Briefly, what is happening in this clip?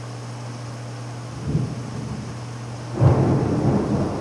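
Thunder from a storm with nearby lightning strikes.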